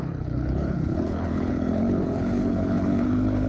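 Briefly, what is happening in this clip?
Dirt bike engine running hard through sand, close to the mic, its revs rising and falling again and again with the throttle.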